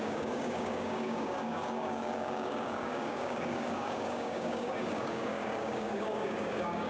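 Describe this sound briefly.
Slingshot race car engines running on a dirt oval during a race, rising and falling in pitch as the cars rev and pass, with indistinct voices mixed in.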